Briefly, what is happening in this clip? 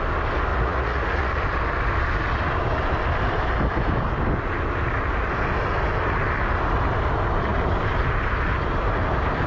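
Electric scooter riding at speed: wind buffeting the microphone over steady road noise, with a faint high motor whine that rises and falls.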